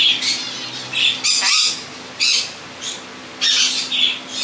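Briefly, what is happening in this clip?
Yellow-headed amazon parrot giving a string of short, harsh squawks and chattering calls, about half a dozen.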